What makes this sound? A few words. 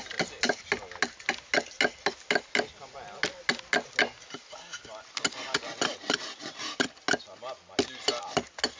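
knife on wood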